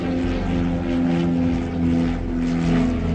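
Piston engines and propellers of a twin-engine light airplane in flight, a steady drone that throbs slowly.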